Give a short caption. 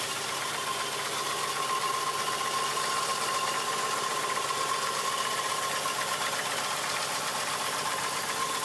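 A 1960 Chevrolet Bel Air's engine idling steadily.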